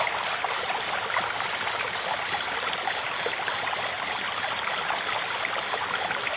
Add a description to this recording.
Cicadas called, Stream sound, Frogs called, The upper reaches of the river, Bird sounds, Zoom H2n MS+XY